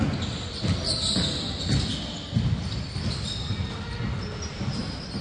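A basketball bouncing repeatedly on an indoor court, with players' voices in the background, echoing in a large hall.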